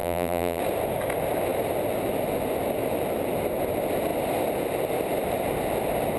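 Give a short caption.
Steady rush of wind over the camera microphone of a tandem paraglider in flight, a loud, even noise without any engine tone.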